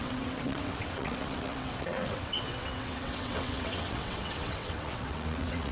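Empty glass beer bottles knocking and clinking a few times as they are carried and set down on a concrete sink, one clink ringing briefly, over a faint steady hum.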